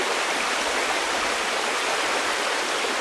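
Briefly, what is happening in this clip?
River water running over stones, a steady, even rush.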